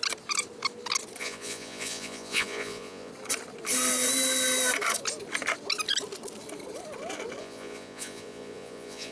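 Power drill running for about a second, drilling an access hole in the bottom ribs of a Land Rover Defender back door for cavity-wax injection. Sharp clicks and knocks of the drill and door being handled come before and after it.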